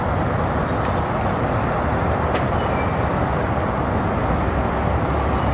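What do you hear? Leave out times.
Steady outdoor background noise with faint, scattered high bird chirps.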